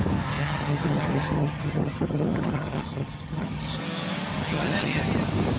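Race car engines running on the circuit, loud and continuous.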